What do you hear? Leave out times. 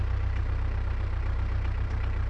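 Branson 3725H tractor's diesel engine running steadily.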